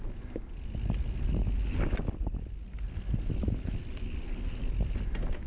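Mountain bike rolling along a dirt singletrack, heard through wind buffeting a chest-mounted action camera's microphone: a steady low rumble of wind and tyres on dirt, with frequent clicks and rattles from the bike over bumps.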